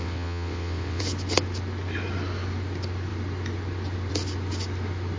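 Irregular light clicks of fingertips tapping a phone's touchscreen keyboard, over a steady low hum.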